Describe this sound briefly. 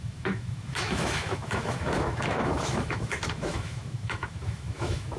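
A bedsheet rustling and swishing as it is shaken out and spread over a bed, with irregular handling knocks and thuds.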